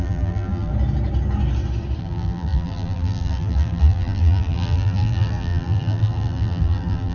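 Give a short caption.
Classic muscle car engines running at low revs as the cars roll slowly past, one after another: a deep, steady exhaust sound that swells as each car goes by.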